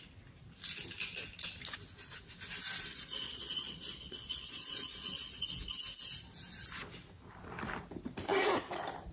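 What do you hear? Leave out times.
Hands handling small plastic toy cases, with separate clicks and knocks as lids snap and parts are moved.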